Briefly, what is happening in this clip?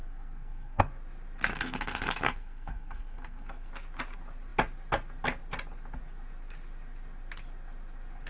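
A deck of tarot cards being shuffled by hand, in scattered short bursts of riffling and card snaps.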